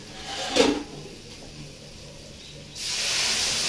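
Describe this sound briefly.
Water poured from a metal jug into a hot kadai of taro fried in oil and spice paste.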